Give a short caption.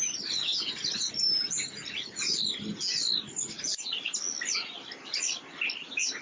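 A chorus of small songbirds, house sparrows and house finches, chirping continuously: many short, high chirps and quick falling notes overlapping, with hardly a gap.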